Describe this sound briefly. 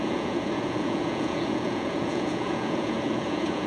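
Steady cabin noise inside a Boeing 737-800 in flight: the even, low rush of its jet engines and of air streaming past the fuselage, heard from a window seat.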